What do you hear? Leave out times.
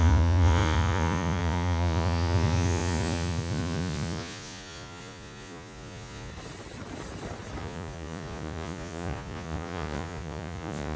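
Twin-turbo longtail boat engine running hard.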